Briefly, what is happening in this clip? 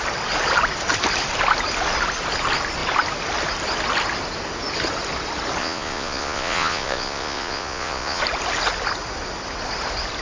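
Ocean surf: a steady rush of water with frequent irregular splashes of breaking waves.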